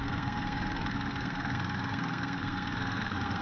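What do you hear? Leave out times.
Rice combine harvester's diesel engine running steadily as the machine drives through the crop.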